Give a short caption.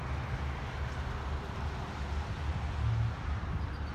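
Outdoor ambience: wind buffeting the microphone as a steady, uneven low rumble, over a hiss of distant road traffic.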